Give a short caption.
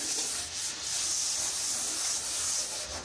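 Green scouring pad scrubbing the soapy metal pan under a stove's lifted cooktop, in quick back-and-forth strokes.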